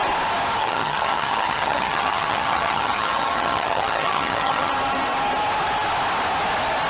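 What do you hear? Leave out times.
Steady crowd din from stadium spectators during play.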